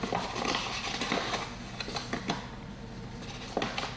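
Measuring cup clinking and scraping as flour is scooped and measured, with a quick run of taps and scrapes in the first two and a half seconds and a few more taps near the end.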